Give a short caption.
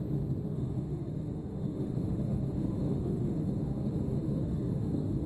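Steady cabin noise of an Embraer 190 airliner in flight, heard from inside the cabin: a dense low rumble of its GE CF34 turbofan engines and the air rushing past the fuselage.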